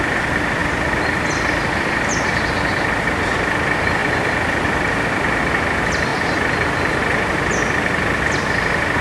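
Level-crossing bell ringing continuously as a steady high tone while the barriers are down. Short bird chirps come over it every second or two, with a steady low rumble underneath.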